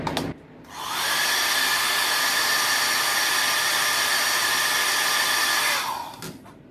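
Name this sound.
hair dryer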